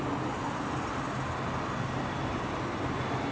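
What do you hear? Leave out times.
Boeing 767-200 freighter's twin turbofan engines on final approach and landing: a steady jet rush with a thin high whine, growing a little louder.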